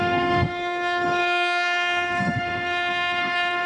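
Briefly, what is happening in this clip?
Air horn of an oncoming Indian Railways electric locomotive hauling a Rajdhani Express, held in one long unbroken blast as a warning to people standing on the track.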